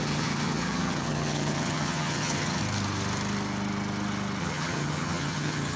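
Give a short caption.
Walk-behind rotary lawn mower's 140cc Tillotson single-cylinder four-stroke engine running under load as its blade cuts tall, thick grass, holding a steady pitch without bogging down.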